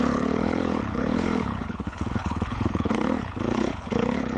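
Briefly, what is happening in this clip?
Honda CRF450R's single-cylinder four-stroke engine being ridden hard off-road. The engine note rises and falls as the throttle is worked, with many short, sudden dips and some clatter.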